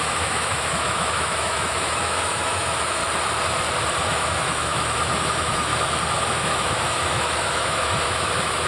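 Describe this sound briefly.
Twin Honda 200 hp four-stroke V6 outboard engines running steadily with their cowlings off, an even mechanical engine sound.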